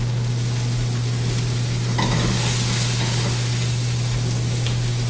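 Cherry tomatoes blistering in oil in a hot frying pan, sizzling steadily over a low hum. The sizzle swells a little about two seconds in.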